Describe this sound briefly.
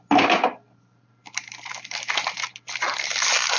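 Plastic shrink wrap crinkling and tearing as a sealed Upper Deck Premier card tin is unwrapped, with scattered clicks and knocks from the tin being handled.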